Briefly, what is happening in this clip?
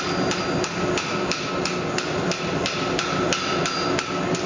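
Blacksmith's hand hammer striking red-hot steel bar on an anvil in a fast, steady rhythm of blows, with the anvil ringing under them.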